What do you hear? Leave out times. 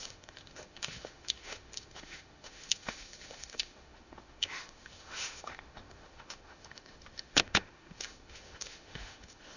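Close-miked chewing of big hand-fed mouthfuls of palak paneer mixed with rice: irregular mouth clicks and smacks.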